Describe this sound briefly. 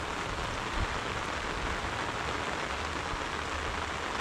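Heavy rain falling steadily, a dense even hiss of downpour.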